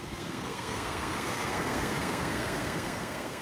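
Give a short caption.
Sea waves breaking and washing up a pebble beach.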